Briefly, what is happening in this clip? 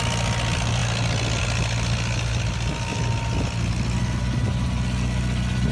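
Tractor engine running steadily under load as it works a turf-cutting machine, an even low hum with no change in speed.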